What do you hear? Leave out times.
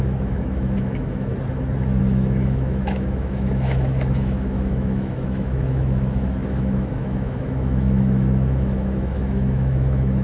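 Low rumbling drone of a few held deep tones that swell and fade slowly.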